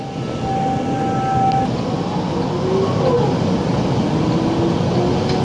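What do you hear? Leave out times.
Inside a city bus in motion: its engine and drivetrain running.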